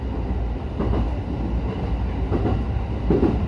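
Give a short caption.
JR E231 series electric commuter train running at speed on single track, heard from inside the front car: a steady low rumble with repeated clicks of the wheels over the rail.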